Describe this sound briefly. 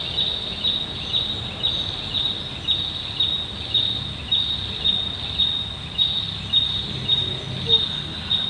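Outdoor animal chirping.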